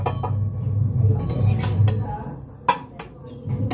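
Kitchen utensils and dishes clinking and knocking against each other a few times, the sharpest knock about three seconds in, over a steady low hum.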